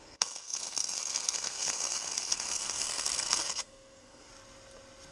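Arc welding: a small welder's arc crackling and spitting as a pin is tack-welded onto a bolt. It starts about half a second in and cuts off after about three and a half seconds. The welder was set too hot for so small a weld.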